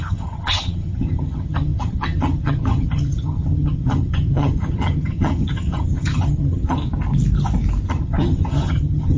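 Close-miked chewing of black-bean sauce (jjajang) instant noodles: a quick, irregular run of soft, wet mouth clicks and smacks with the lips closed.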